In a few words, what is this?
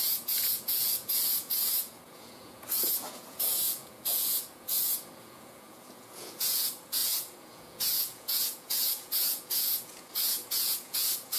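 spray can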